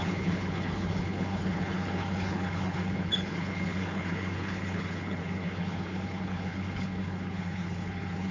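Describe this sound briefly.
Dewulf RA3060 self-propelled potato harvester at work lifting potatoes, its 310 hp Deutz six-cylinder diesel running as a steady low drone, with two steady whining tones from the machinery above it and a few faint ticks.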